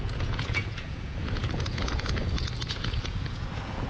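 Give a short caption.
Wind buffeting the microphone of a moving bicycle, with a low steady rumble from riding on asphalt and scattered sharp clicks and rattles throughout.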